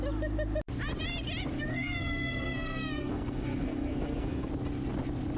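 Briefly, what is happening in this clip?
Outboard motor of a small aluminium dinghy running steadily at speed, with water rushing past the hull and wind on the microphone. High-pitched voices and laughter come over it at times.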